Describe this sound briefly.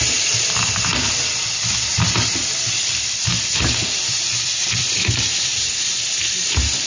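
Minced-meat burger patties sizzling loudly on a hot grill pan.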